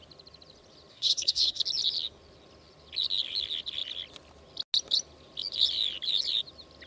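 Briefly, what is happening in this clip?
A lark singing.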